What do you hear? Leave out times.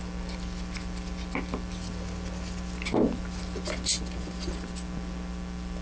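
Bench handling noises as a wooden stir stick and an epoxy mixing dish are worked on a workbench.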